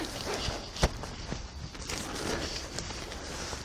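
Rustling of a tent's polyurethane-coated polyester flysheet as its door panel is pulled open and folded back, with one sharp click about a second in.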